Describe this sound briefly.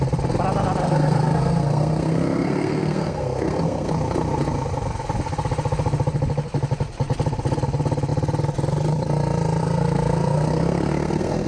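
Suzuki Raider 150's single-cylinder four-stroke engine, running on a newly fitted Koso EVO 30 mm flat-slide carburettor, heard from the saddle while riding.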